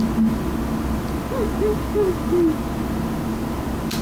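A young woman's soft closed-mouth hums, short 'mm' sounds: one trails off just after the start, then four more come in a row around the middle.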